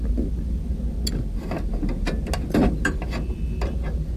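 Irregular ticks and clicks, with one louder knock a little past halfway, over a steady low rumble.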